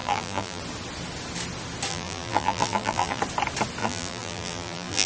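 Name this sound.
scissors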